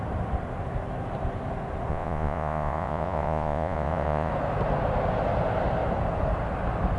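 Federal Signal Model 5B mechanical fire siren sounding a steady wail, its pitch drifting up slightly about midway and then sinking a little, with wind rumbling on the microphone.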